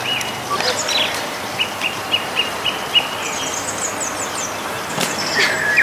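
Birds calling over steady outdoor background noise: a run of short repeated chirps, then a high, rapid trill about three seconds in, with a single sharp click near the end.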